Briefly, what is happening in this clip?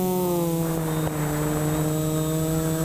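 Quadcopter's electric motors and propellers running in flight, heard from the onboard camera as a steady buzzing hum.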